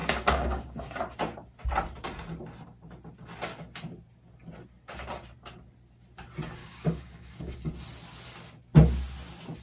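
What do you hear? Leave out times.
Large paper map rustling and crinkling as it is lifted, lined up and pressed flat by hand on a table, in short irregular bursts.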